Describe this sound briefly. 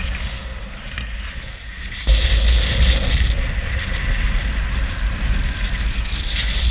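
Strong wind and airflow rushing over the camera microphone during a speed-wing flight: a heavy low buffeting with a hiss above it that swells and eases with the gusts.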